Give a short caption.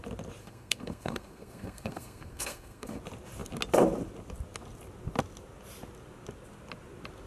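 Scattered light clicks and knocks of someone handling parts around a metal toolbox.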